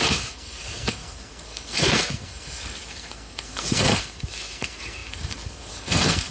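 Hand scythe mowing alfalfa and grass: four swishing cutting strokes about two seconds apart, the blade shearing through the stems.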